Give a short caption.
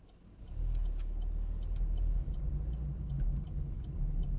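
Car driving, heard from the car.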